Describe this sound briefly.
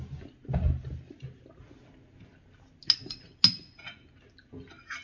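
Metal fork and spoon clinking and scraping against ceramic bowls and a plate, several sharp clinks.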